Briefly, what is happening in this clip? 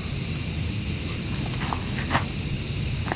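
Steady, high-pitched insect chorus.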